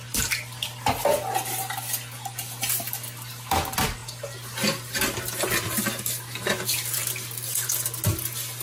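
Knocks and clatter in a stainless steel kitchen sink as a whole walleye is handled and rubbed with salt to clean off its slime, with a few sharp knocks spread through.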